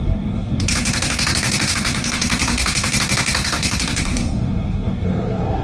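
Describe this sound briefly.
A handheld clapper noisemaker rattled as a sound cue for a horse: a fast, even run of dry clicks.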